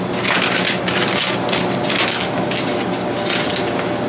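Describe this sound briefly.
Gloved hands rolling a crepe on a plastic-covered counter: bursts of rustling and crinkling.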